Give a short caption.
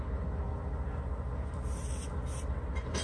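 EMD GP38-2 diesel-electric locomotive's 16-cylinder two-stroke diesel engine running with a steady low rumble and hum, heard across the yard.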